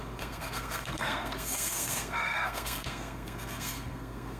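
Handling sounds as freshly baked bread rolls are touched and shifted on an aluminium tray: a few light taps on the metal and soft rubbing, with a short swish about two seconds in.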